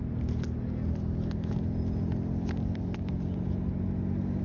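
A Nissan's 1300 cc petrol engine running at a steady pitch, heard from inside the car's cabin while driving. A handful of sharp clicks and knocks come in the first three seconds.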